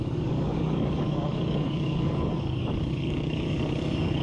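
Small motorcycle engine running at a steady cruise, a constant hum, with wind and road rush over the microphone.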